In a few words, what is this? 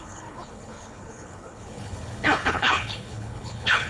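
vervet monkey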